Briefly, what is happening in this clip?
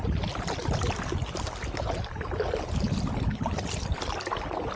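A double-bladed paddle dipping and splashing into the water with each alternating stroke of an inflatable kayak, water running off the blades.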